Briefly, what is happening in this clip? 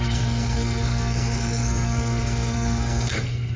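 La Marzocco Linea Micra espresso machine's pump running with a steady hum as it pushes brew water through a Scace thermometer portafilter during a brew-temperature test.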